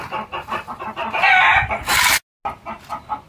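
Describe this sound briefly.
Chickens clucking steadily.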